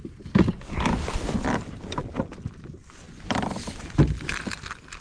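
Irregular knocks, clatter and rustling of fishing gear being handled on a kayak, as the rig is changed over to an A-rig.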